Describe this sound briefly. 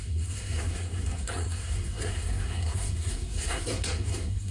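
Scattered rustling and light clicks of handling, as disposable nitrile gloves are pulled on, over a steady low hum.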